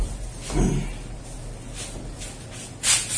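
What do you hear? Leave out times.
Brief swishes of a felt eraser wiping a whiteboard, coming in scattered strokes, with a few dull knocks.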